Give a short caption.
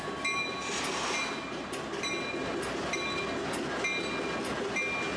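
Union Pacific diesel locomotives rolling slowly past at close range, engines running.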